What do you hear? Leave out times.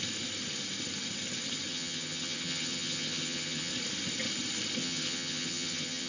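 Kitchen tap running steadily as something is rinsed under it.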